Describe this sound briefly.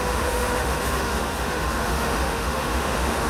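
Freight train passing close by.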